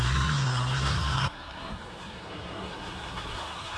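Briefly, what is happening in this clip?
A 4WD's engine running under load as it drives through deep muddy ruts, its pitch wavering up and down with the throttle.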